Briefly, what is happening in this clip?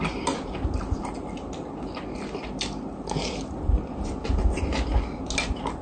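Close-miked eating sounds: chewing and mouth noises over a mouthful of rice, with scattered sharp clicks of a spoon scooping food from the plate.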